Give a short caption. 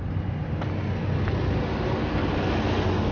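Rushing noise of a passing vehicle, growing steadily louder.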